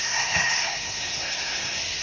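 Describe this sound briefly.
Rooster crowing faintly, over a steady high hum of insects.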